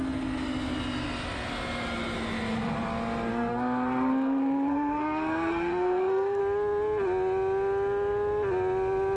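2020 Kawasaki Ninja ZX-10R's inline-four engine heard on board at speed: the pitch sags slightly through a corner, then climbs as the bike accelerates hard, with two quick upshifts near the end where the pitch drops briefly and climbs again. Wind noise runs underneath.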